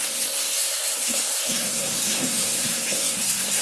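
Kitchen faucet running steadily into the sink while hands are rinsed under the stream. The water's sound grows fuller about halfway through as the hands move in the flow.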